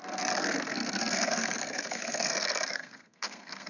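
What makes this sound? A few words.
chain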